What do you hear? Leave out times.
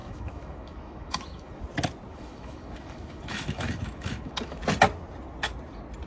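A handful of sharp plastic clicks and knocks at irregular intervals as clips and tabs on plastic battery covers and terminal fittings are pushed, released and handled.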